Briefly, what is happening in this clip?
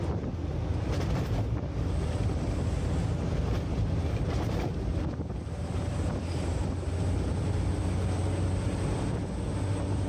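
A cargo truck's diesel engine running steadily at speed, heard from inside the cab over road and wind noise.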